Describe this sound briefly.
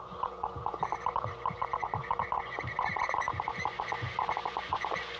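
Film soundtrack of a dense, rapid pulsing chorus, like many small clicks packed together.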